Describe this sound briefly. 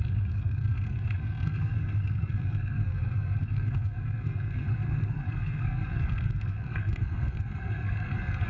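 Wind buffeting the microphone of a handlebar-mounted camera on a moving road bike, mixed with the tyres rolling on asphalt.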